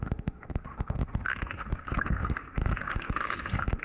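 Underwater sound picked up by a camera submerged over a reef: dense, irregular clicks and crackles over a bubbling, watery hiss.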